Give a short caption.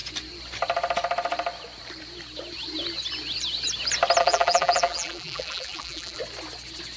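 Wild animal calls.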